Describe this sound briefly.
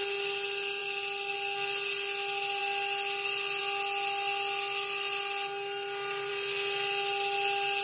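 CNC router spindle at 12,000 RPM driving a 3 mm carbide endmill through polycarbonate: a steady high-pitched whine with the hiss of cutting.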